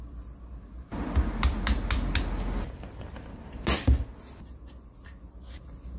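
Handling noises from old jackhammer parts on a workbench: a second or two of rubbing and scraping with a few sharp clicks, then one heavy knock about three and a half seconds in.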